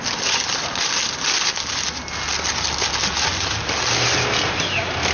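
Crinkly plastic chip bag being pulled open and rummaged through by hand: a dense run of sharp crackles and rustles.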